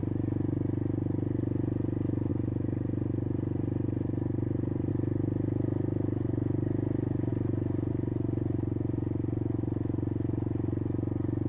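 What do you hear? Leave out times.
Honda TRX90 ATV's small single-cylinder four-stroke engine running steadily as it is ridden along.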